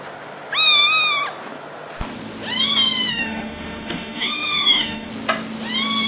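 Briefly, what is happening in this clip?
Cats and kittens meowing in a series of short clips. A longhaired ginger cat gives about five short meows. Four long, loud, arched meows follow over a steady hum.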